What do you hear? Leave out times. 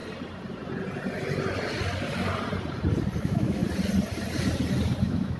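Road traffic passing on a highway.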